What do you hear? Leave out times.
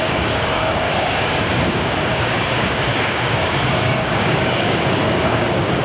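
Jet airliner engines at high power on a takeoff roll.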